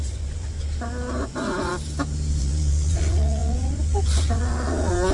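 Chickens clucking: three drawn-out calls of a second or so each, over a steady low hum.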